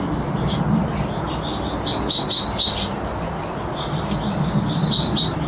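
Small finches chirping: a quick run of about four loud chirps a little past one and a half seconds in, and two or three more near the end, over softer scattered chirps.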